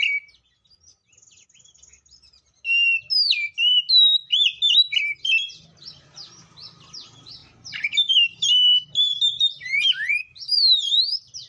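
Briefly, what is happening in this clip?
Oriental magpie-robin (kacer) singing in bursts of rapid, varied whistled phrases with sharp up-and-down glides, about six bursts separated by short pauses.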